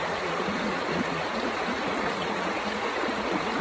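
Steady, even rushing of running water, as from a stream.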